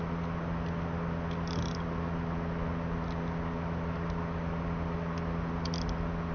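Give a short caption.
A steady low machine hum, with scattered light clicks and clinks of small metal parts being handled.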